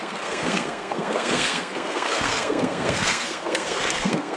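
Flowing river water rushing and lapping, swelling and easing every second or so, with wind on the microphone.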